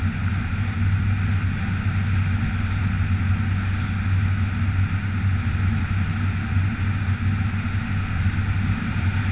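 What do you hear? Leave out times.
Steady drone of a vehicle driving at road speed, picked up by an outside-mounted camera: engine hum, tyre noise on wet pavement and wind on the microphone.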